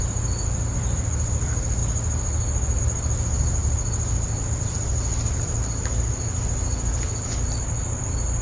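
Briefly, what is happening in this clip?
Insects calling.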